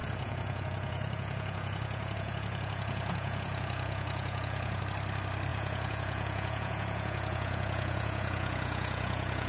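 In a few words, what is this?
tractor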